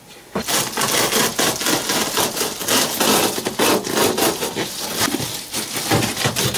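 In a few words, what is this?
foil insulation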